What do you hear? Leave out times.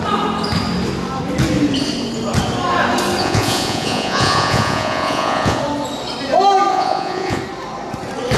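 Basketballs bouncing on a hard court floor, in irregular thuds, amid players' voices in a large, echoing covered hall.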